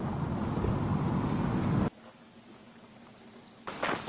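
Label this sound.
vehicle interior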